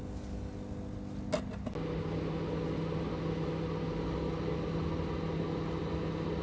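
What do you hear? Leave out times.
Steady electric hum of a smoke generator's air compressor running at full power.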